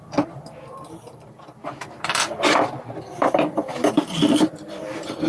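Metal parts and tools clinking and knocking: a few faint clicks, then a quick run of sharp metallic knocks and clinks between about two and five seconds in.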